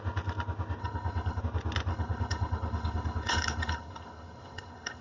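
Small plastic clicks from a Tyco GP20 HO-scale model locomotive being worked apart by hand, including one sharp click a little before three and a half seconds in. Under them, a low, fast, even pulsing of about ten beats a second stops about three and a half seconds in.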